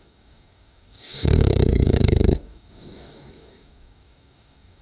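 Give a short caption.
French bulldog snoring in its sleep.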